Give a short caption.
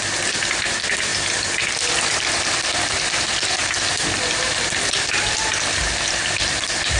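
Zucchini and pasta fritters shallow-frying in vegetable oil in a pan: a steady sizzle with frequent sharp crackles and pops of spattering oil.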